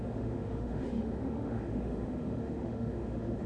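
Steady hum of the laser tattoo-removal equipment running in a small treatment room, with a faint airy rush over it.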